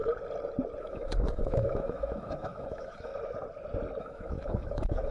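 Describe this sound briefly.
Muffled underwater water noise heard through a waterproof camera housing.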